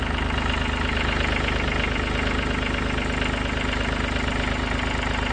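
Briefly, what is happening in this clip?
Komatsu WA20-2E wheel loader's 1,200 cc three-cylinder diesel idling, heard from inside the cab.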